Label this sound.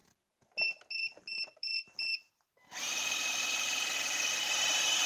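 electric motor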